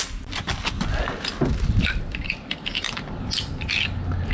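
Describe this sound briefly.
Garden hose spray nozzle jetting water onto metal door hinges on concrete to rinse off paint stripper.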